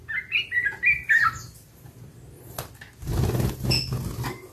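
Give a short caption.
Clicking and rustling of a wire birdcage being handled.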